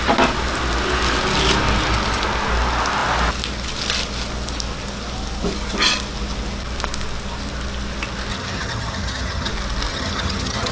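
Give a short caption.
Food sizzling on a hot flat-top griddle, with sharp clicks and scrapes of a metal spatula against the griddle plate as fried eggs are lifted onto burgers.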